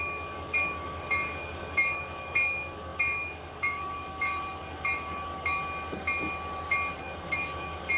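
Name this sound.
locomotive bell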